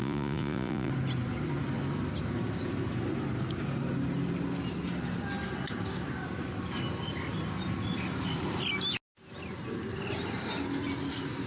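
Outdoor ambience: a steady low rumble with a single sharp click about six seconds in and a few short high chirps a little later, then the sound cuts out completely for a moment about nine seconds in.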